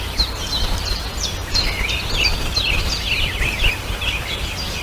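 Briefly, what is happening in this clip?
Wild birds singing in woodland, many short overlapping chirps and trills throughout, over a low steady rumble.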